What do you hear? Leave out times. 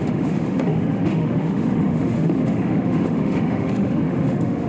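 Steady cabin noise of a Boeing 737 MAX 8 in flight, a low even rush and hum of airflow and engines.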